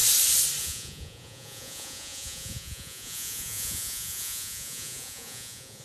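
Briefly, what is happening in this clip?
Narrow-gauge steam locomotive pulling away with its cylinder drain cocks open.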